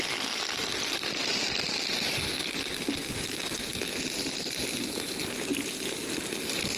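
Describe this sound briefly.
Pieces of pork rib sizzling and crackling as they fry in hot oil with onions in a kazan, with a plastic bag rustling as more pieces are taken out.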